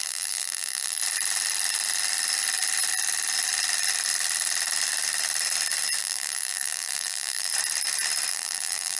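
Sunnytech alpha-type hot-air Stirling engine with twin flywheels running fast, a steady high mechanical buzz from its pistons and flywheels. It is coasting on the heat left in it with the alcohol burner out, so the sound slowly gets quieter as it winds down.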